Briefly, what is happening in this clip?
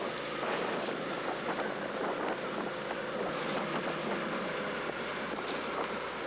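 Suzuki SV650's V-twin engine running steadily under way, mixed with constant wind noise on the microphone.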